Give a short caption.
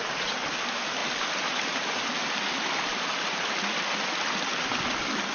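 Steady rush of water from the Júcar river, here a small mountain stream near its source.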